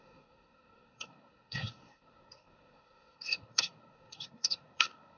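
A knife blade clicking against the edge of a metal belt buckle blank while excess sawdust clay is trimmed off. A few scattered clicks, a duller knock about one and a half seconds in, then a quick run of about six sharp clicks near the end.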